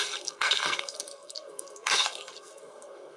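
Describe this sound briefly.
Raw sliced beef in a wet soy-sauce, oil and lemon marinade being stirred with a metal fork in a plastic bowl.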